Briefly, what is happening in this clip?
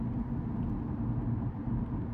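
Steady rumble and low drone of a moving car, heard from inside the cabin.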